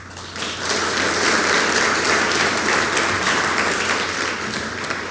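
Audience applauding, building up about half a second in and fading away near the end.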